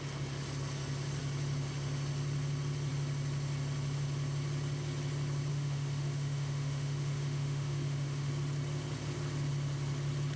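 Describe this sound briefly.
Jeep YJ engine idling steadily at about 800–900 RPM while it drives the engine-mounted onboard air compressor filling a flat tyre.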